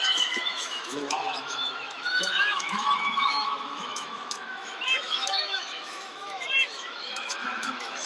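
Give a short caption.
Scattered shouts and calls from people around a college wrestling mat, overlapping and irregular, with no clear words.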